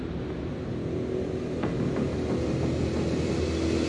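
A steady rushing noise with a low hum, slowly growing louder, with a faint tick about two seconds in.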